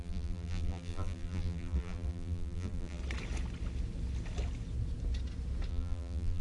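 Steady low rumble with scattered small clicks and knocks of fishing gear being handled on a small boat's deck while a fish is reeled in.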